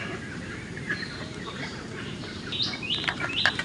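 Small birds chirping, with a run of short, sharp, high calls repeating a few times a second from about three seconds in.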